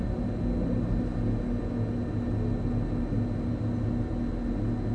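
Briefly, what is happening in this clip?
Electric train heard from the driver's cab, moving slowly.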